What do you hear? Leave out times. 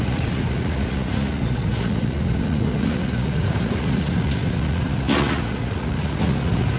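Steady low background rumble of a restaurant dining room.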